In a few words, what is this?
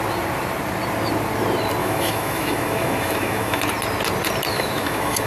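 gun handling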